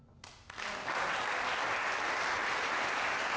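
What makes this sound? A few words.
audience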